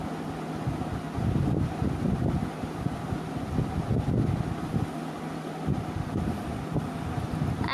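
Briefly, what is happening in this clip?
Uneven low rubbing and knocking from a hand and pencil moving over a sketchbook page close to the microphone, muffled like handling noise on the mic.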